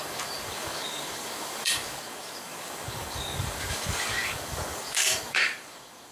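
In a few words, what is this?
bow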